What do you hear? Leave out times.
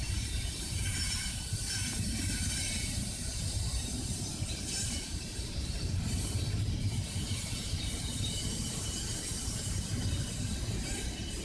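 Florida East Coast Railway freight train of container and trailer cars rolling past, steel wheels squealing on the rail with high thin tones over a steady low rumble.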